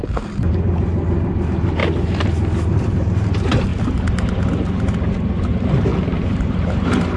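Boat engine running steadily with a low hum; about half a second in its note drops lower and gets louder. A few light clicks and knocks from handling gear on deck.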